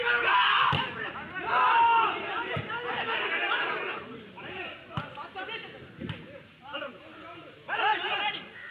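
Spectators shouting and talking during a volleyball rally, with the ball struck by hand several times: sharp smacks about half a second in, a few more through the middle, and two in quick succession near the end.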